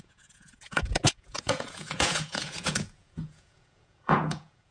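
Paper money and savings-challenge sheets being handled on a table: a run of sharp clicks and knocks with light rustling, the loudest about two seconds in, then a single sharp knock near the end.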